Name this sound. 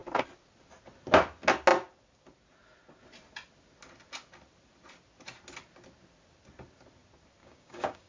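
drill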